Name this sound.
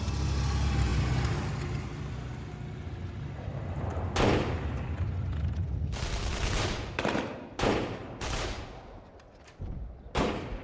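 gunshot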